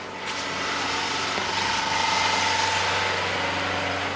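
Engine of a heavy armoured police truck running close by, a steady hum under a dense hiss, swelling slightly in the middle.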